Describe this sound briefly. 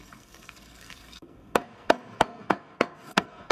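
A Chinese cleaver chopping blanched pork intestines on a wooden cutting board.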